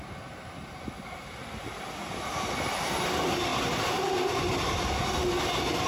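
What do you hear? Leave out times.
Metro electric suburban train passing through the station.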